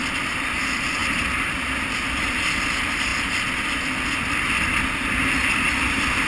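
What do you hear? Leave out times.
KTM 990 Adventure's V-twin engine running at a steady cruise, mixed with steady wind noise.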